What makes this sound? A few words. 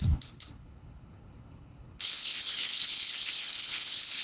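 frying food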